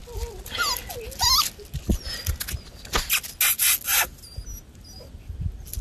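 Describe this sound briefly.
Eleven-week-old Miniature Pinscher puppies playing.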